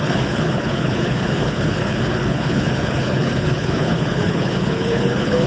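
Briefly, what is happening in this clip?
Valley Metro light rail train running, heard from inside the passenger car: a steady rumble and hum.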